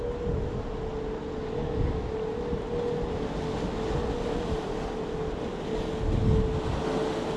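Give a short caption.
A steady mid-pitched hum from an unseen machine, with wind rumbling on the microphone.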